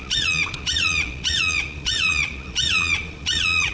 Soundscapes > Nature
Red shoulder hawks, turkeys, breezes 08/13/2022
Red shoulder hawks, turkeys, breezes
farmland, breeze, turkey, field-recording